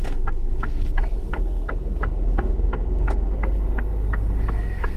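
Truck's diesel engine running low and steady inside the cab, with the turn-signal indicator ticking evenly, about three ticks a second, as the truck turns.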